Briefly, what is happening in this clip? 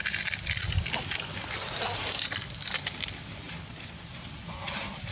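Plastic bag crinkling and rustling as a puppy and a monkey nose into it for food, heard as scattered small crackles and clicks.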